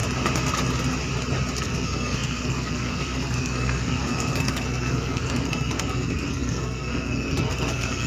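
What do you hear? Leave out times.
Engine of a moving road vehicle running steadily, heard from on board.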